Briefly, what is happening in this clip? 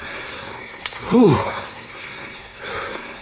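A cyclist's heavy breathing while pedalling a mountain bike up a steep climb.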